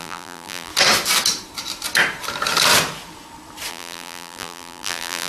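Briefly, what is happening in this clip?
Toilet paper rustling and crinkling in irregular bursts as a kitten paws at it and pulls it off the roll.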